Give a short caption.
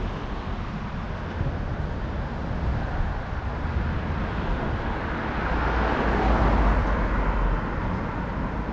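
Street traffic: cars passing on the road alongside, over a steady low rumble.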